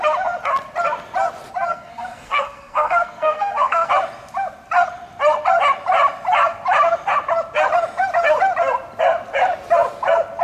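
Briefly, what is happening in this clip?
Pack of beagles baying in chorus as they run a rabbit on its scent, voices overlapping thick and fast.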